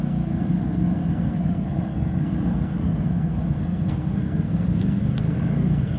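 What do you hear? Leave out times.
ATV engine running steadily at low revs under load, wading through deep muddy water.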